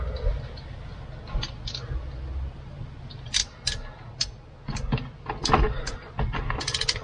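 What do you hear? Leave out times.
Hands working wires in a car's wiring loom while splicing them together.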